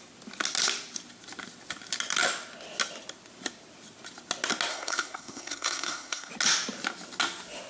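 Irregular clicks and snaps as rubber bands are pulled slowly off the plastic pegs of a Rainbow Loom, with fingers rubbing the loom close to the microphone.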